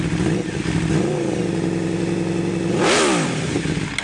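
Aprilia RSV4's V4 engine idling through a Fuel F1R prototype end can, with a small throttle blip and then one quick rev about three seconds in that rises and falls sharply. The sound stops abruptly near the end.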